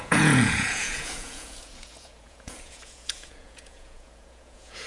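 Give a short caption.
Stack of Panini Chronicles football trading cards being handled, stiff cards sliding and rustling against each other.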